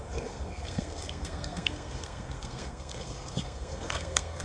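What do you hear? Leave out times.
Hand mixing pieces of fish in a wet yoghurt-and-lemon spice marinade in a clay bowl: soft wet squelches and scattered sharp clicks, over a steady low hum.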